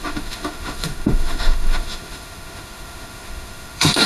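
Windshield wiper arm on a Chevy Tahoe being worked loose from its pivot by hand: light scraping and small clicks, then two sharp knocks close together about four seconds in.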